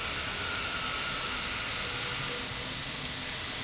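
Steady engine-bay noise: a low hum under an even hiss, without change or distinct events, consistent with a Mercedes E220 engine idling.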